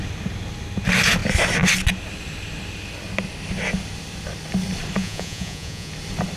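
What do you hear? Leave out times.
Motorboat engine running steadily under way, a low drone.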